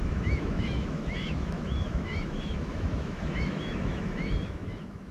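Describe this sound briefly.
Wind buffeting the microphone outdoors, with birds chirping over and over in the background.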